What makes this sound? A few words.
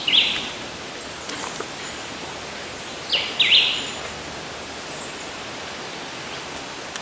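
bird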